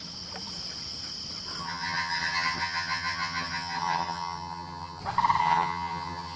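Birds calling outdoors: a run of rapid repeated notes about one and a half seconds in, then short chattering calls about three and a half and five seconds in, over a steady high thin tone.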